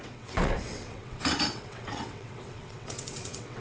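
Kitchen clatter of pans and utensils at a gas stove: two sharp clanks in the first half, then from about three seconds in a rapid ratchet-like clicking, about nine clicks a second.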